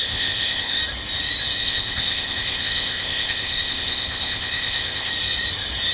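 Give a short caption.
Evening insect chorus: steady high-pitched shrilling with a fast, even pulsing trill at the top, over a low steady rumble.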